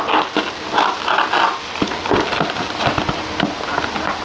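Small taped cardboard parcel box being handled and worked at to open it: a quick run of cardboard and tape crackles and rustles, turning to sharper separate taps and clicks in the second half.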